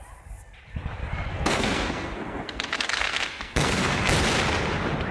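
Aerial firework shells bursting: a series of booms, the loudest about three and a half seconds in, with crackling between them.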